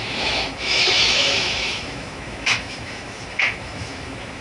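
A person's hard breath out, a hiss lasting about a second, followed by two short faint clicks.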